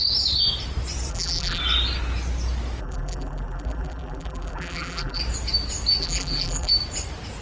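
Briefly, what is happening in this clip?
Small songbirds singing and calling outdoors: several bouts of quick, high, repeated chirps with a few falling notes in between, over a steady low rumble.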